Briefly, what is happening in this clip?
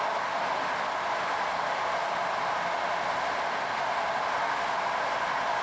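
Train in motion, giving a steady, unbroken running noise.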